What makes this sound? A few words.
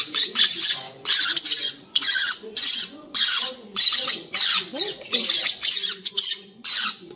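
parrotlet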